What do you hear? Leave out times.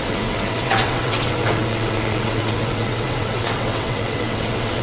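Steady low hum of idling machinery, with a few sharp clicks and knocks from parts being handled.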